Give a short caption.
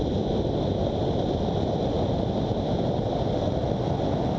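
Honda Civic FD2 Type R rally car at speed, heard as a steady rush of wind and road noise over the onboard camera's microphone.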